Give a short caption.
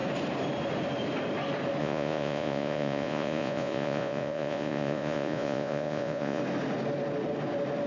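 A London Underground engineering train, hauled by battery-electric locomotives and made up of loaded wagons, runs through an underground station: a steady rumble and clatter of wheels over the rails.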